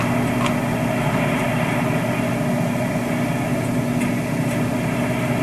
Rue Beppo de Massimi, Toulouse, France - the old radio station building
looped audio message from the old radio station building
on 7 December 1936 the station received the Following message " have cut power on aft right-hand engine "
from the Latécoère 300 christened Croix du Sud Flown by Jean Mermoz.
This was to be his last message before he disappeared over the Atlantic .
Captation : zoom h4n